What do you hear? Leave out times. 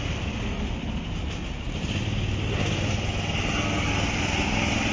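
A small motor engine running steadily, with a steady hiss above it.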